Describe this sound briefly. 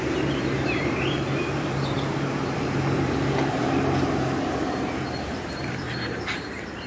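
Outdoor ambience.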